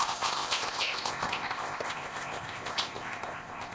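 Applause from a small congregation, the claps thinning out and fading away.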